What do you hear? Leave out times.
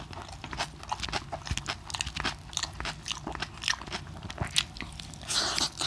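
Close-up eating sounds: a person chewing with frequent crisp, irregular crunches and wet mouth clicks.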